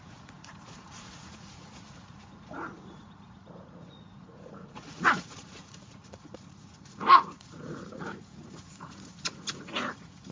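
Seven-week-old Spanish Water Dog puppies giving short yips and barks at play, a handful of separate calls with the loudest a little past halfway and a quick cluster near the end.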